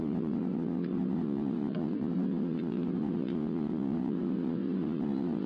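Loud, steady electrical hum, an unchanging buzzing drone with many even overtones, in the nest-box camera's audio. A few faint ticks sound over it.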